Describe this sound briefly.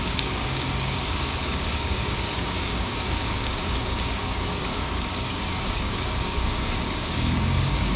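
Chicken and vegetables sizzling steadily in a hot wok over a gas burner, with a quarter cup of water added to the pan.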